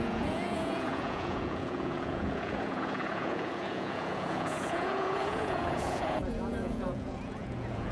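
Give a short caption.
Sikorsky S-70 Seahawk helicopter flying past, its rotor and turbine engines running steadily and loudly.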